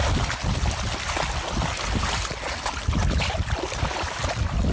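Water splashing as a pug paddles out through open water, with wind gusting on the microphone.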